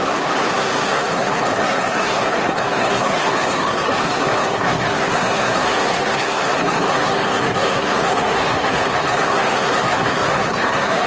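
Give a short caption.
Ursus tractor's four-cylinder diesel engine running steadily while towing two wagons of logs along a road.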